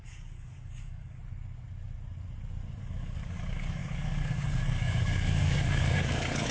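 Diesel locomotives hauling a passenger train approach, engines droning and growing steadily louder, with rising wheel and rail noise as the train draws level near the end.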